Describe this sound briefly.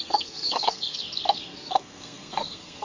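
A chick peeping over and over in short, high, falling cheeps, mixed with short low clucks from an adult chicken.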